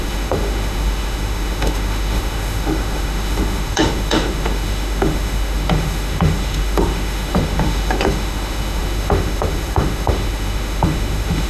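A wooden spatula tapping and scraping against a nonstick frying pan while breaking up eggs in canned sardines and tomato sauce: irregular sharp knocks, a dozen or so, mostly from about three and a half seconds in, over a steady low hiss.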